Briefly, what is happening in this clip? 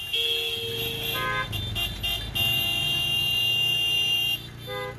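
Car horns honking again and again from a slow line of passing cars, in bouts of steady tones, over the low run of idling and rolling engines, with voices calling out.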